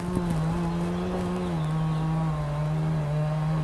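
EGO Power+ HT6500E cordless hedge trimmer running free in the air, not cutting: a steady, fairly quiet hum that dips slightly in pitch a little under two seconds in.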